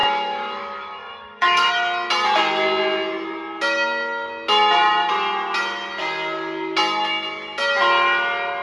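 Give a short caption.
Peal of five swinging church bells tuned in E-flat, cast by Crespi in 1853, ringing a short solemn 'concerto' sequence.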